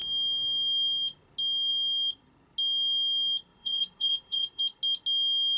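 Piezo ceramic buzzer running on 3 V from two AA batteries, giving a loud, high-pitched steady tone that switches on and off as its leads make and break contact with the battery holder. First come three long tones, then a quick run of about seven short beeps, then one long unbroken tone.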